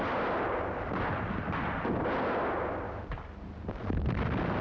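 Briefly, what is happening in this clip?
Battle noise.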